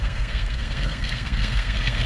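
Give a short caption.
Motorcycle riding along a road, heard from the rider's helmet: rushing wind and engine noise with a heavy low rumble.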